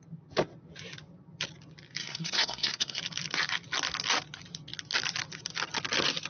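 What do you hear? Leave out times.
Plastic wrapping on a trading-card box and its packs being torn open: a single click.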